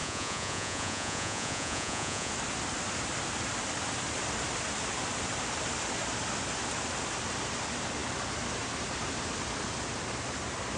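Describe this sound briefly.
Steady rush of a garden stream and small waterfall flowing over rocks.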